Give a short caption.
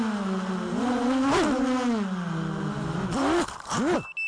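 Racing quadcopter's SunnySky 2207 2100kv brushless motors and two-blade DAL 6045 propellers whining, the pitch dipping and rising with the throttle.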